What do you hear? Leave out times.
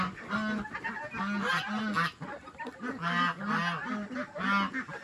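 Farm fowl calling, many calls overlapping with no break.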